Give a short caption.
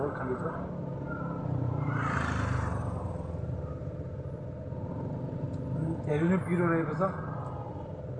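Street traffic going by.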